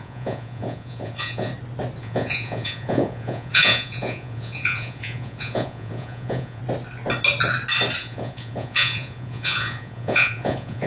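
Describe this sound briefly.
Metal forks and spoons clinking and scraping against glass plates as two people eat: many quick, irregular clicks over a steady low hum.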